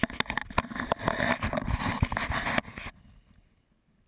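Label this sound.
kayak paddle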